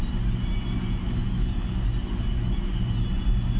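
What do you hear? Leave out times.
Steady low rumble of engine and road noise inside a bus cruising at highway speed.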